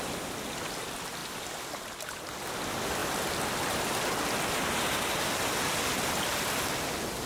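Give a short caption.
Ocean surf.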